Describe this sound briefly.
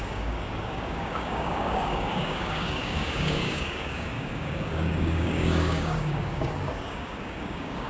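Street traffic: a steady hum of engines and road noise.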